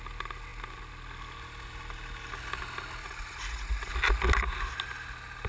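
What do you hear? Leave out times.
Snowmobile engine running hard along the trail, its pitch rising and falling with the throttle.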